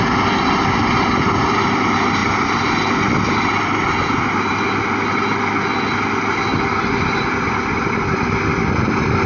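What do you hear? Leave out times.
Rice combine harvester running steadily as it drives through the paddy cutting and threshing rice: a continuous engine and machinery hum with light ticking.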